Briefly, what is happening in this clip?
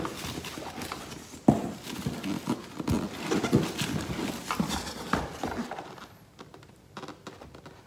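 Hands rummaging in a large cardboard box: flaps and packing rustling and scraping.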